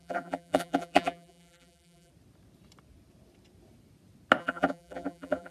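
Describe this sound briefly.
Plastic toy pet figurines being handled and set down on a wooden tabletop: light taps, clicks and scrapes.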